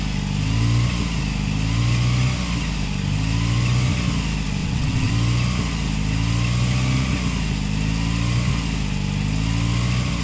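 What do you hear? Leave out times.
Dodge Ram pickup's engine idling just after a cold start on new spark plugs.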